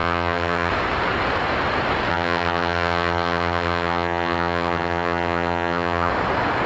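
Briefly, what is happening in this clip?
RS-25 liquid-hydrogen/liquid-oxygen rocket engine firing on a test stand: a steady, unbroken rushing noise that holds level throughout.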